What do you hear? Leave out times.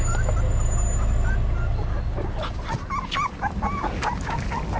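A litter of three-week-old Belgian Shepherd puppies whimpering and squeaking, many short high-pitched yelps overlapping throughout.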